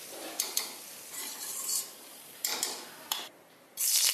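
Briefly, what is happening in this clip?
Cashew nuts tipped into hot oil in a stainless steel pan and stirred: a run of clinks and scrapes against the metal over a soft frying sizzle.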